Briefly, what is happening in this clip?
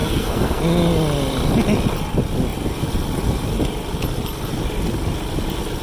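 Motor scooter riding along a gravel road: a steady low rumble of the engine and tyres on loose stones, mixed with wind noise on the microphone.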